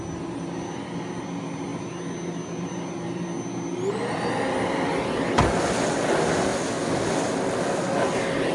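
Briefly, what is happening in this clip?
Dirt Devil Easy Elite SD40010 canister vacuum running with a steady whine.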